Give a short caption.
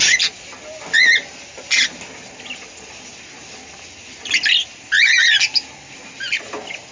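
Caged budgerigars chirping and squawking in short calls, scattered throughout.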